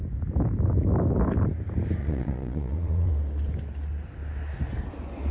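Wind buffeting a phone's microphone: a low rumble, gusting louder in the first couple of seconds.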